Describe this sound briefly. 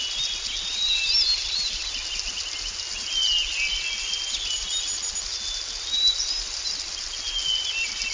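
Several songbirds singing and calling over a steady high hiss.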